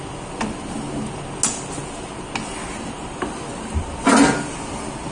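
A spatula stirring a thick coconut-milk soup in a wok, knocking against the pan now and then: a few light taps, a sharp click about a second in, and a louder knock about four seconds in.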